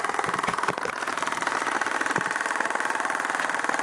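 Airsoft electric gun firing a long full-auto burst: a fast, steady mechanical rattle of rapid shots, with a few sharper cracks about a second in.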